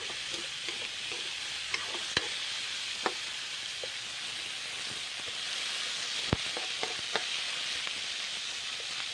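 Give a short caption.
Sliced onion, garlic, ginger and peppers sizzling in hot oil in an aluminium wok, a steady hiss that starts the moment they hit the oil. A spatula clicks and scrapes against the pan as they are stirred.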